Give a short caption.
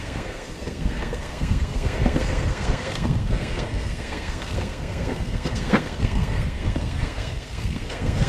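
Mountain bike riding downhill on a dirt trail covered in dry leaves: wind buffeting the microphone over the rumble of the tyres.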